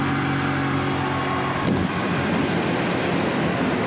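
Tuk-tuk engine running as it drives. About two seconds in there is a knock, and the steady engine note turns rough and uneven as the tuk-tuk labours over a bump up into a roadside lookout.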